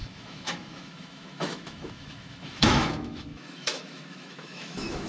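A few sharp knocks, the loudest about two and a half seconds in with a short ring after it: the lid of a top-loading washing machine being handled and shut.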